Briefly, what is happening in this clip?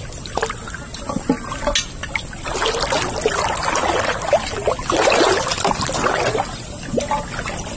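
Pond water sloshing and splashing as a person wades in, pushing a large aluminium pot along.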